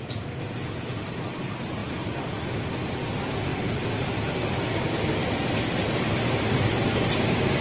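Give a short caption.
A CC203 diesel-electric locomotive coming slowly alongside on the next track.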